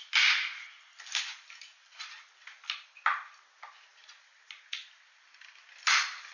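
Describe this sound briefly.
Cleaver chopping through raw frog legs and striking a wooden cutting board.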